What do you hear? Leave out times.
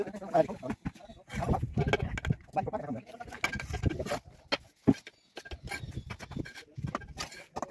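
Bricklaying work: scattered sharp knocks and taps of trowels and hollow ceramic bricks being set in mortar, with indistinct voices.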